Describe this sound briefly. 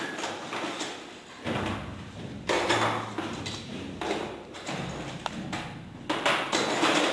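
Repeated metal clanking, rattling and scraping as a heavy flanged steel pipe unit hanging from a chain hoist is handled into place, with a few sharp knocks.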